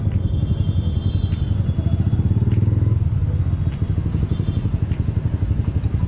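Yamaha R15S's single-cylinder engine idling through a loud aftermarket exhaust: a fast, even low putter, briefly a little louder about one and a half to two and a half seconds in.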